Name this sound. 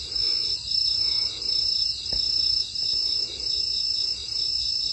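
cat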